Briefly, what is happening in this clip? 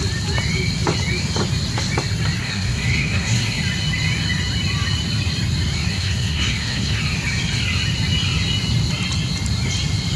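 Outdoor ambience: a steady insect drone and scattered short chirps over a constant low rumble.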